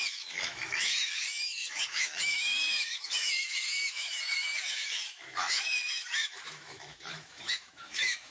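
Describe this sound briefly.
A group of young domestic pigs squealing again and again in short, high-pitched, arching squeals.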